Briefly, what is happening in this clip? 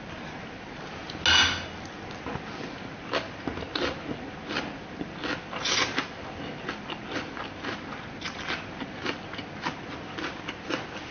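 Close-up eating sounds: chewing and crunching of rice noodles and fresh vegetables, with scattered sharp clicks of a fork and spoon against a plate.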